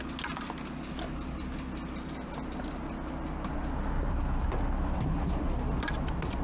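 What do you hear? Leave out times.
Small plastic speakers and their cords being picked up and handled.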